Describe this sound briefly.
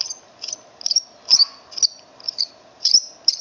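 Hand pin vise turning a 1/16-inch drill bit into a plastic miniature.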